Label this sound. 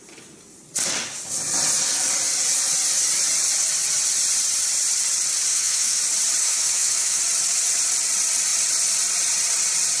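firework wheel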